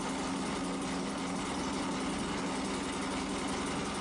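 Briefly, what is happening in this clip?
A Lola racing car's engine being started.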